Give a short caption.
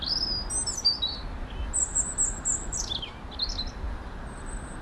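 Small songbirds chirping: many short, high calls, mostly falling in pitch, one after another, over a steady low rumble.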